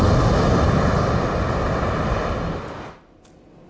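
Ocean surf and wind, a steady rushing noise with a low rumble underneath, that fades and cuts off sharply about three seconds in.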